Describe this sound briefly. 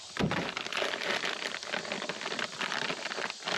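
Clear plastic wrapping crinkling and rustling in irregular bursts as it is pulled off a roll of electric poultry netting.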